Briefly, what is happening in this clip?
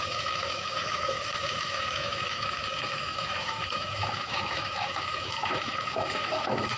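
Sliced onions frying in oil in an aluminium pot.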